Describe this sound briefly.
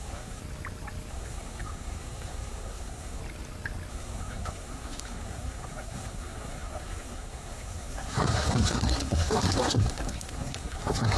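Small boat on the lake: a low steady rumble of water and hull with a faint steady hum.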